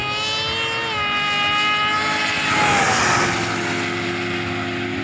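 Race car engine at full throttle on a racing track, its pitch climbing and then dropping at a gear change about half a second in. The car passes close about two and a half seconds in, loudest there, with the engine note falling as it goes by, then carries on lower and steadier as it runs away down the track.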